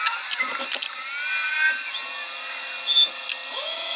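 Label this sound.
metal lathe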